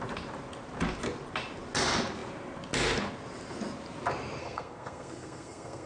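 Sheet-metal server chassis handled by hand: a few light clicks, then two loud metal clacks about a second apart, then a single click and a little rattling.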